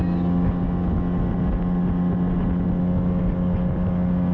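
A boat's motor running at a steady speed under way, a constant engine drone with no change in pitch.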